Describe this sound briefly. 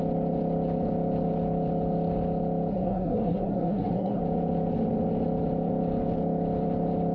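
Motorcycle engine running at a steady cruising speed over a constant low rumble.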